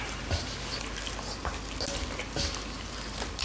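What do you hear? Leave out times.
Raw whole chickens being rubbed and turned by gloved hands in a coarse frying powder inside a stainless steel bowl.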